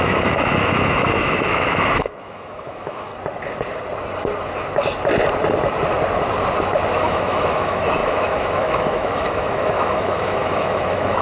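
Tour boat's engine running steadily over water sloshing at the hull. About two seconds in, a sharp click and the sound drops suddenly, then settles back to a quieter steady hum with a few faint ticks.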